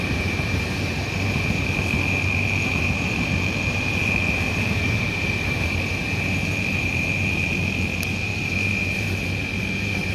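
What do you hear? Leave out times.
Steady mechanical hum with a constant high whine over it.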